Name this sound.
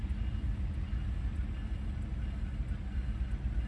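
train horn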